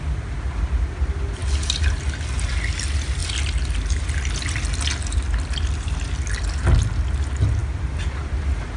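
Coconut milk poured from a glass jar onto spinach leaves and chia seeds in a blender jar, splashing and trickling for about five seconds, then a single knock.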